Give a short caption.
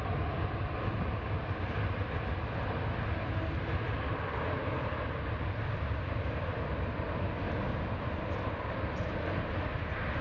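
Distant jet engines of an Airbus A330 on the runway: a steady, continuous rumble with a faint whine that rises slowly in pitch.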